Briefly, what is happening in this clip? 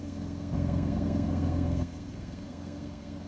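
Car door and cabin clicks and thunks.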